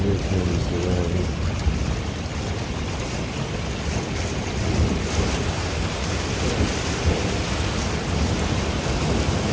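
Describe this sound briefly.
Thunderstorm: a continuous low rumble of thunder under a steady hiss of rain and wind.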